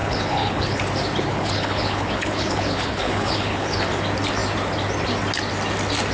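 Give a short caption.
Birds chirping and a dove cooing over a steady background hiss, with scattered short clicks from people eating with their hands, chewing crispy fried salmon and sticky rice.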